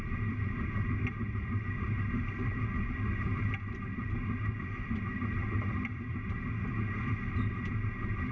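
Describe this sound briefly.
Narrow-gauge train running along the track, a steady rumble with occasional sharp clicks.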